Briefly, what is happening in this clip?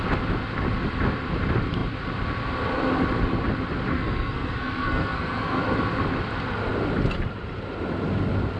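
Strong wind buffeting the microphone: a steady, dense rumble.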